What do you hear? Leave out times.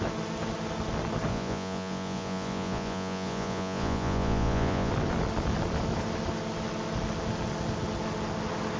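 Multirotor drone's motors and propellers running steadily, a whine of several held tones over a hiss.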